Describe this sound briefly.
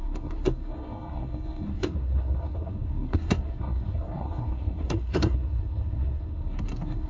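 2009 Hyundai Sonata's four-cylinder engine idling, heard from inside the cabin.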